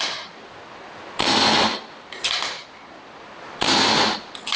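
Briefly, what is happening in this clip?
Blue hand air pump charging a homemade air gun's fire-extinguisher air tank.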